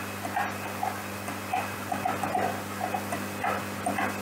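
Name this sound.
computer mouse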